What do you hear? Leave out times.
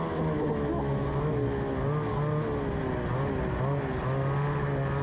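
Snowmobile engine running under way at trail speed.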